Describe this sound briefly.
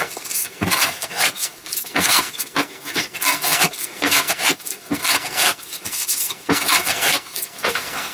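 Hand plane taking fine passes across the top of a wooden frame, a run of irregular rasping strokes, some longer and some short. The passes level a corner that sits higher than the rest.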